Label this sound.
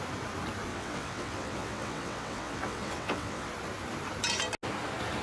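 machete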